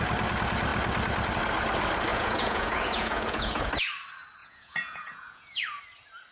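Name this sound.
engine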